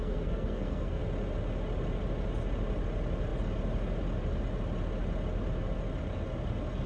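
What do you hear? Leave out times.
Distant chainsaw running in on-and-off stretches at a tree's base, over a steady low background rumble.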